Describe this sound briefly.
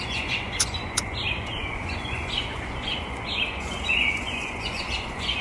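Birds chirping continuously in the background, many short high calls in quick runs, over steady low outdoor background noise, with occasional sharp clicks.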